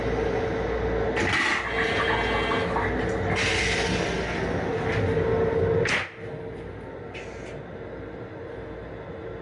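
M7 railcar toilet flushing: a loud whoosh about a second in, a rush of rinse water, then a second whoosh a couple of seconds later. A clunk about five and a half seconds in ends the cycle, a steady hum cuts off and it goes quieter, leaving the low rumble of the train.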